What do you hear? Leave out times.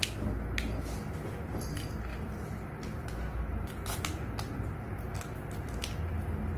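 Plastic cat-treat stick pack crinkling and crackling in the hands as it is handled and torn open, in sharp irregular clicks over a steady low background rumble.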